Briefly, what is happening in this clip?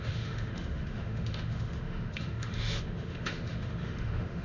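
A person eating spicy Samyang noodles mixed with stir-fried purslane: close-up chewing and slurping of noodles, with scattered clicks of a utensil against the metal pan, over a steady low hum.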